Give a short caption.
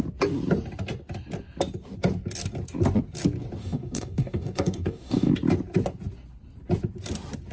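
Ratchet wrench with an extension clicking in quick runs while it turns the small 10 mm terminal nuts on a rusted golf cart solenoid.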